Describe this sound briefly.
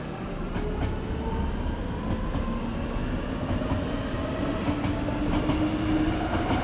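Trains at a station. First a train pulls away with a whine of several tones rising in pitch as it speeds up, over rumbling and clacking wheels. After a sudden cut, another train runs with a high whine that slowly falls.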